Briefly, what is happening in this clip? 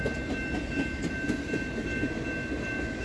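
Norfolk Southern freight cars, double-stack container cars and autoracks, rolling past close by: a steady rumble of wheels on rail with irregular clicks and clunks as wheels cross rail joints. A grade-crossing bell rings steadily at a high pitch over it.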